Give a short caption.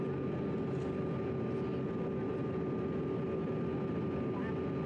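Steady cabin noise inside a CRJ-200 regional jet on approach: air rushing past the fuselage under the even whine of its rear-mounted General Electric CF34 turbofans, with two constant tones, one low and one higher, held unchanged throughout.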